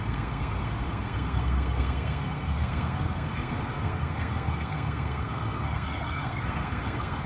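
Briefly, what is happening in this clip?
Outdoor city park ambience: a steady low rumble of distant traffic.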